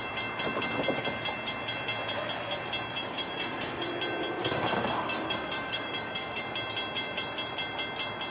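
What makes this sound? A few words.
crossing bell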